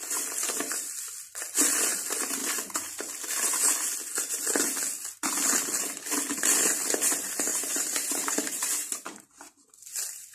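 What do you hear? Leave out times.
Dry sand-cement chunks crushed and crumbled by hand: a dry, crackling crunch with powder and grit trickling through the fingers, in bursts with short pauses between handfuls.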